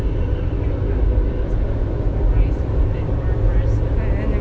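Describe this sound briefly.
Cabin noise of a Manila MRT light rail train under way: a steady low rumble.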